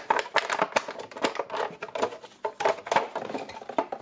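Plastic infrared thermometer, its clear plastic bag and its cardboard box being handled and packed away: a quick, irregular run of clicks, taps and light crinkles.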